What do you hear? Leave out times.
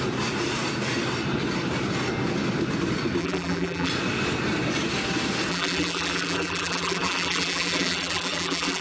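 Freight train of tank cars rolling past, a steady rumble and clatter of steel wheels on the rails.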